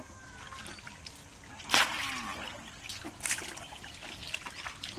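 Water being scooped from a shallow canal channel with a small plate and flung out, bailing the channel: a loud splash about two seconds in, another about a second and a half later, with smaller splashes and trickling between.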